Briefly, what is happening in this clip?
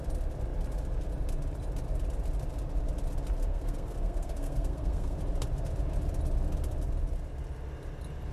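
Diesel engine of a custom soft-top Land Rover Defender 90 running steadily as it drives along, with road noise.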